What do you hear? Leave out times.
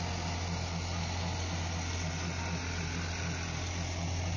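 New Holland tractor's diesel engine running steadily under load while driving a PTO-powered rotary slasher that cuts standing grass.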